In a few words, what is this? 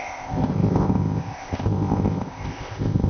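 wind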